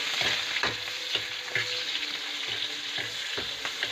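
Food sizzling in a hot wok, with a metal spatula scraping and tapping the pan about twice a second as it is stirred.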